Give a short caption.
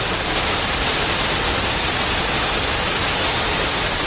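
Water pouring over a low stone dam and rushing across the rocks below: a steady, unchanging rush.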